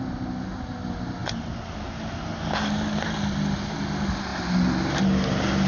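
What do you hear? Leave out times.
Range Rover engine pulling through a river crossing about 1.2 m deep, its revs rising and falling as it works through the water, over the steady rush of the river.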